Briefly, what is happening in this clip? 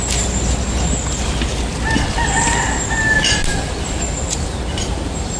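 Open wood fire crackling under a steaming wok.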